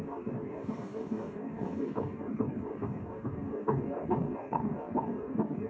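A 33-week fetus's heartbeat on an obstetric ultrasound machine's Doppler, played through the machine's speaker: a steady rhythmic pulsing, a little over two beats a second, at a heart rate of about 136 beats a minute.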